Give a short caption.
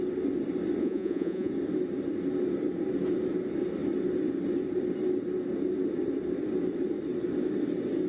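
Gas forge burner running lit, a loud, steady rushing noise that holds unbroken.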